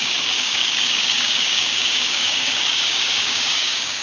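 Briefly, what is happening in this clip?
Steady rush of water from a small rocky stream and waterfall.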